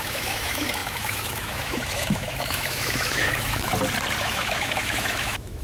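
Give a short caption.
Small woodland brook running and trickling steadily.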